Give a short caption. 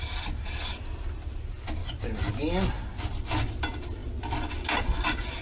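Knife cutting the rind off a whole pineapple: repeated scraping, rasping strokes of the blade down the tough skin, with four sharp knocks at intervals.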